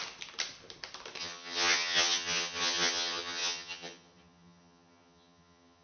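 Thin clear plastic bag crinkling and rustling as it is handled and opened, in uneven bursts that stop suddenly about four seconds in.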